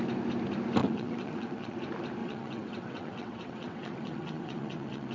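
Pickup truck engine running steadily, easing off a little, with a fast even ticking of about five or six a second over it. A single sharp knock about a second in, and another short sharp sound near the end.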